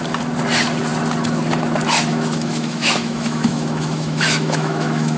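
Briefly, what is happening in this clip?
Dogs playing on grass: a handful of short, irregular scuffling noises over a steady low hum.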